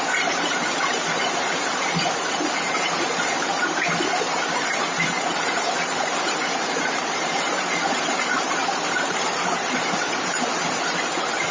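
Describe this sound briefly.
Heavy rain falling steadily on a corrugated zinc roof: an even hiss with scattered ticks of single drops.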